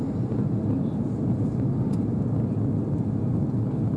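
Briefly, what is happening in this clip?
Steady, loud cabin noise of an Airbus A330-300 in flight, heard inside the cabin at a window seat: engine and airflow noise, recorded distorted.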